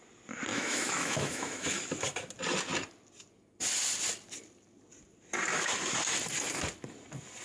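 Rustling, crinkling handling noise in three bursts, the first and last each about two seconds long, with a few light clicks mixed in.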